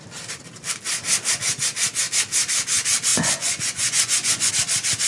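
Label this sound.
sandpaper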